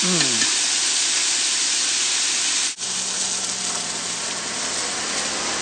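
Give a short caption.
Sausages, onion, green pepper and maitake mushrooms sizzling in a small frying pan on a gas-canister camp stove, with chopsticks stirring and tapping against the pan.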